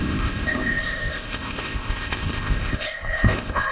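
Mountain bike disc brakes singing: three short high-pitched squeals, about a second in, around three seconds and near the end, the last one lower, over the rumble and rattle of the bike rolling down a dirt trail. The brakes are wet from riding through a muddy creek.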